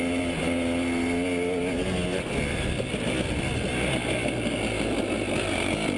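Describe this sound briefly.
2009 KTM 300 EXC Sixdays enduro motorcycle's two-stroke engine revving up and down over and over as the throttle is opened and closed while riding, heard close up from a camera on the handlebars.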